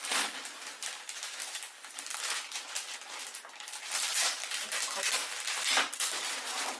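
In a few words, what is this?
rustling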